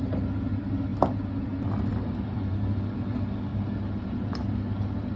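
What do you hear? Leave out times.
Cooking at the stove.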